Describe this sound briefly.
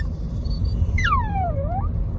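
Steady low road rumble inside a moving car, with a mini Maltese in a mesh pet carrier whining.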